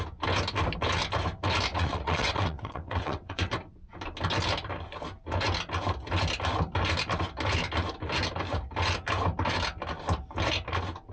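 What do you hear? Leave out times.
Land Rover LR3/LR4 spare-tire hoist being hand-cranked, its cable reel winding the spare up: a rapid, uneven run of mechanical clicking and rasping.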